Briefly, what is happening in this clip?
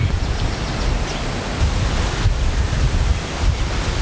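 Wind buffeting the microphone in a steady, loud rumble.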